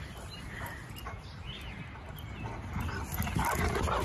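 A large dog moving about on grass close by: quiet at first, then a cluster of short sounds near the end as it comes right up to the microphone.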